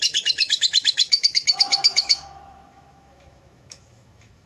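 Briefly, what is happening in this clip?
Lovebird giving its long, fast chattering trill ('ngekek').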